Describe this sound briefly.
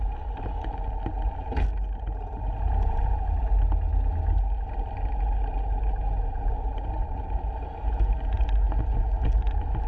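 Harley-Davidson motorcycle's V-twin engine running as the bike rides along, with wind rumbling on the microphone.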